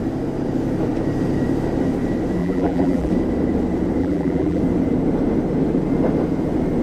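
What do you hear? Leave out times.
Interior running sound of a JR Central KiHa 25 diesel railcar under way: its underfloor diesel engine drones steadily over the rumble of wheels on rail.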